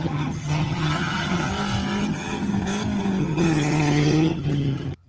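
Off-road tubular buggy's engine running hard under throttle, its pitch holding fairly steady and then rising and falling near the end. The sound cuts off suddenly about four and a half seconds in.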